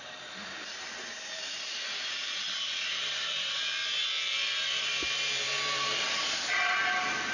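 Building-work noise from a power tool cutting or grinding, running continuously and growing gradually louder over several seconds, then shifting to a different, more tonal sound near the end.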